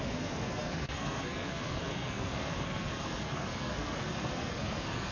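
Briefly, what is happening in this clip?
Steady rush of floodwater pouring over the rim of an overflowing bell-mouth (morning-glory) reservoir spillway and plunging into its shaft.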